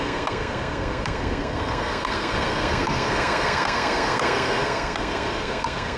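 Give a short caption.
Ocean surf breaking on the beach.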